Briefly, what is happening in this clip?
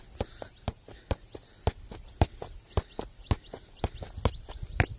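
Football being juggled.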